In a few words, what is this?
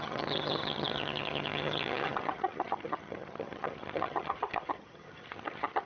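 chicken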